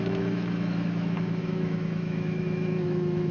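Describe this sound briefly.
Allis-Chalmers forklift's engine running under load as it lifts and turns a car around, its note rising and falling again and again.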